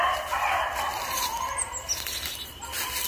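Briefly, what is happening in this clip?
Beagles baying on a rabbit's trail: a run of drawn-out hound bawls.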